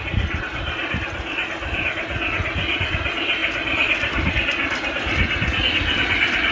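G-scale model articulated steam locomotive in Chessie System livery running along garden railway track, with a steady running noise that grows a little louder as it comes closer.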